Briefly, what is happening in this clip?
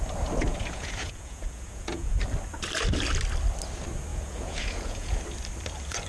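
Handling noise in a small fishing boat: scattered knocks and clicks of a rod and spinning reel being handled while a small bass is unhooked, with light water sounds.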